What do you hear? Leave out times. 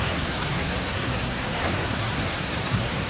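Steady rain falling during a thunderstorm.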